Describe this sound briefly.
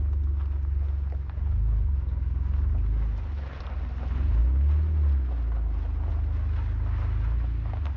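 Jeep Wrangler driving across a pebbly beach.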